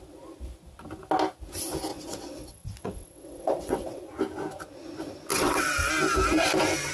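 Scattered clicks and taps of a 3D-printed plastic useless machine being handled, then about five and a half seconds in its small gear motor starts running with a wavering whine.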